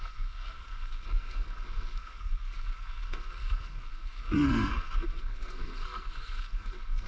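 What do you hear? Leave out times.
Water sloshing and splashing against a stand-up paddleboard and paddle as it is paddled through a swell, with a steady low rumble of wind on the microphone.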